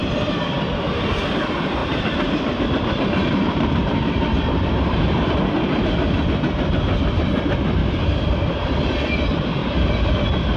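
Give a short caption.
Freight train cars rolling past on steel wheels, a steady, continuous rail noise.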